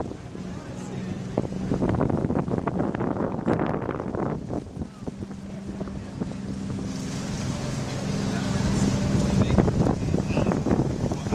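Wind buffeting the microphone in irregular gusts over a steady low engine hum, with small waves washing against the shoreline rocks.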